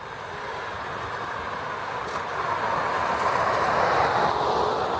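Road traffic noise on a bridge: a passing vehicle's tyres and engine, swelling to its loudest about four seconds in and then easing.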